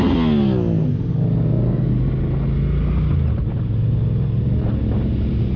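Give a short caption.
Motorcycle engine revving.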